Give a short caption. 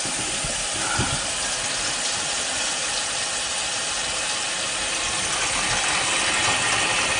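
Kitchen tap running steadily into a stainless-steel sink, filling the basin with the stopper in: a water test of a newly installed drain strainer basket for leaks.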